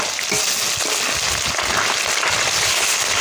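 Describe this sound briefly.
Small mourala river fish frying in hot oil in a metal wok: a steady sizzle full of crackling pops. A metal spatula scrapes and knocks in the pan as the fish are turned over.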